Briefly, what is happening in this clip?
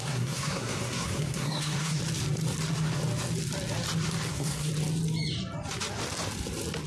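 Dry sand-cement chunks crumbling and crunching under the fingers: a continuous gritty crackle with scattered sharp snaps, over a steady low hum.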